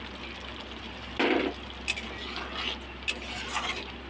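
Cashew paste being poured from a steel bowl into a kadai of sizzling mustard masala, over a steady low sizzle. A short clatter comes about one and a half seconds in, then a few light clicks of the spatula against the pan.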